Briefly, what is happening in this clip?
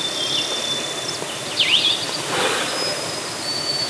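Small birds singing and calling, faint: short whistled notes, quick sweeping chirps and brief trills at scattered intervals over a light background hiss.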